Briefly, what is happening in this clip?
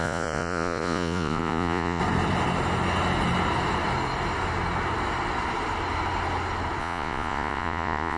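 Airbus A320 jet engines spooling up to takeoff thrust.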